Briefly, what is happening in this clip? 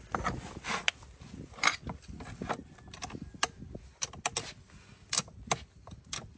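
Sharp metallic clicks and snips of a farrier's pincer-type hand tools working at a shod hoof, followed in the later part by a rasp scraping back and forth along the hoof wall in repeated strokes.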